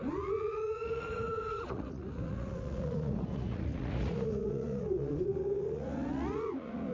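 FPV quadcopter's brushless motors whining loudly, the pitch climbing and dropping again and again as the throttle is punched and cut, with a sharp drop about two seconds in and another near seven seconds, over a low rushing of propeller wash and wind.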